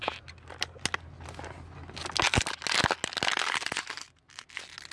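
Thin plastic water bottle crinkling and crackling as it is squeezed and handled right at the phone's microphone, with sharp clicks throughout and the densest crackling in the middle.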